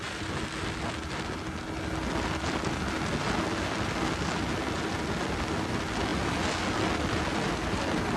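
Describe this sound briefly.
Steady wind rush over the microphone of a motorcycle riding at speed, with a steady hum underneath.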